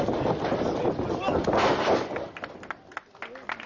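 Spectators shouting and cheering, loud and distorted on the microphone, for about the first two seconds. Then it falls away, leaving scattered knocks and thumps.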